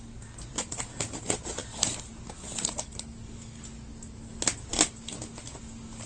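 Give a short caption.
Box cutter slicing and scraping through packing tape on a cardboard parcel. Irregular short scratches and clicks come from the blade, with the tape and cardboard crinkling.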